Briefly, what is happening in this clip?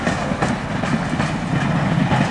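Two ex-DB V211 diesel-hydraulic locomotives running in tandem, their engines growing steadily louder as they come up and pass close by, hauling a train of loaded flat wagons.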